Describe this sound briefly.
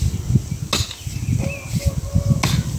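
Heavy pick-mattock (chibanca) striking hard, stony soil.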